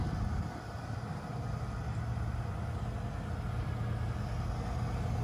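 1994 Ford F-150's 5.0-liter V8 idling steadily.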